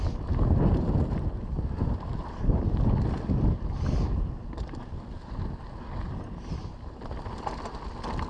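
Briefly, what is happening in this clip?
Mountain bike riding fast over a rough dirt trail: heavy wind buffeting on the microphone, mixed with the rattle of the bike and its tyres on the ground.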